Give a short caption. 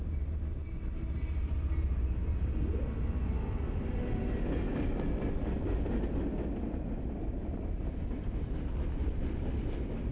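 Approaching freight train sounding its horn.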